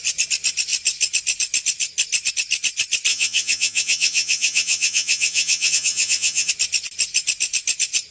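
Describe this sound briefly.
Walang kecek bush cricket (katydid) calling.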